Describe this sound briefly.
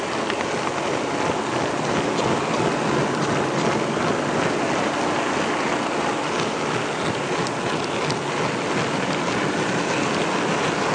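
HO-scale model railroad camera car rolling along the track: a steady rolling rumble from its small metal wheels on the rails, with scattered light clicks.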